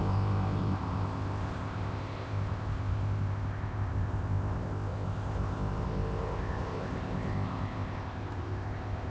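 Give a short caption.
Road traffic.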